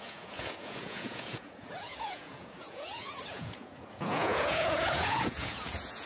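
Nylon and down-jacket fabric rustling as clothing is handled, then a tent door zipper pulled open in one long stroke about three and a half seconds in, the loudest sound.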